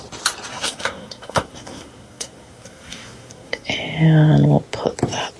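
Paper stickers and sticker sheets being handled, making scattered light clicks and crinkles. Just after three and a half seconds in, a person's voice sounds briefly, for about a second.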